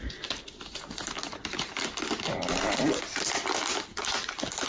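Crinkling and crackling of a shiny foil blind-bag packet as a hand rummages inside it, a rapid run of small irregular clicks.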